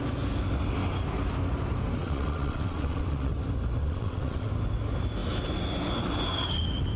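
Yamaha FZ V2 motorcycle running at riding speed, its engine under heavy, steady wind rumble on the microphone.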